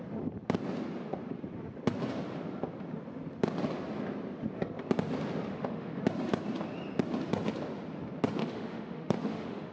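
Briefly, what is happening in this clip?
Fireworks display.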